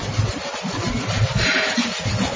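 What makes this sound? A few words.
crayon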